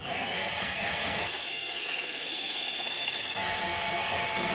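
ADOR2 automatic coop door closing: its electric motor runs steadily as it drives the metal door down its track, starting a moment in. The tone turns hissier for about two seconds in the middle.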